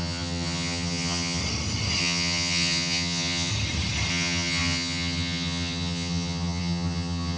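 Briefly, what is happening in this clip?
Double-stack intermodal freight cars rolling past close by: a heavy rumble and clatter of steel wheels on the rails, with bouts of high squeal from the wheels on the curve.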